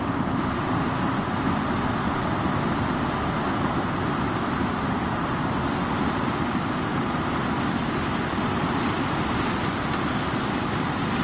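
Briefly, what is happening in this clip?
John Deere S780 combine harvesting corn with a 16-row chopping corn head: a loud, steady running of the engine and harvesting machinery.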